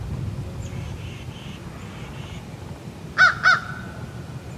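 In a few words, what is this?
crow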